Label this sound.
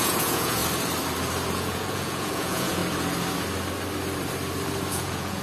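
truck engine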